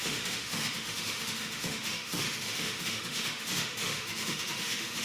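Shelby GT500's V8 engine idling.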